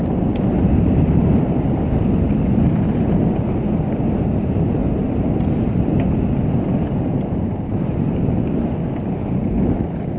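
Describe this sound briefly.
Mountain bike riding a dirt trail at speed: a steady rush of wind on the camera microphone mixed with the rumble of tyres over the dirt.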